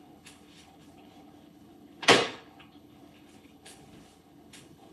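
A kitchen cupboard door banging shut once, a sharp loud bang about two seconds in that dies away quickly, with a few faint clicks and knocks of things being handled around it.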